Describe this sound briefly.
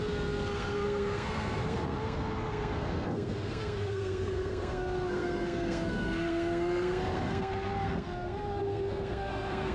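Honda CBR600 inline-four race engine running hard at high revs.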